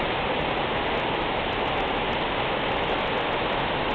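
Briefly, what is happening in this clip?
Steady, loud rush of a large waterfall, its water dropping about 65 metres onto rocks.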